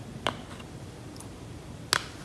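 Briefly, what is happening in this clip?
Scattered light clicks and taps of a metal spoon against a plastic ice-cube tray and a small bowl while frozen minced garlic is scooped out.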